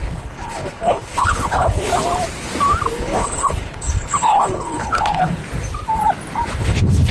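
A dog whining and whimpering: a quick string of short, wavering whines, one after another.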